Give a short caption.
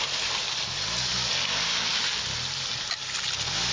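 Jeep Wrangler engines revving up and down several times as the Jeeps churn through mud, water and sand.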